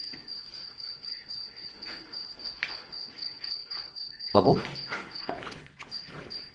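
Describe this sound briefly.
A cricket chirping steadily in a high-pitched, pulsing trill.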